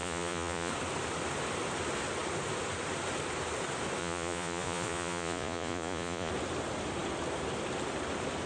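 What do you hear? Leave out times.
Woodland brook rushing down a rocky cascade into a pool: a steady, even rush of falling water.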